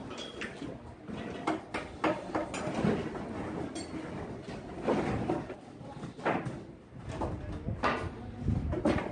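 Irregular knocks, clacks and scrapes of timber formwork panels and boards being handled and set in place against steel props.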